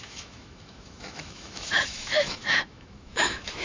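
A person crying quietly: a few short, sharp sobbing gasps and sniffs, starting about two seconds in and coming again near the end.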